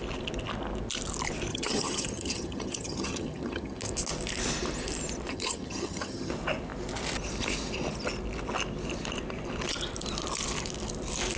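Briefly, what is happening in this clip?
Close-up biting and chewing of sauce-coated fried chicken lollipops: irregular crisp crunches and chewing, some crunches sharper and louder than the rest, with no talking.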